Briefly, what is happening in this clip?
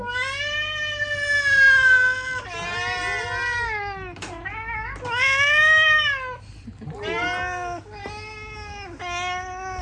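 Several domestic cats meowing over one another.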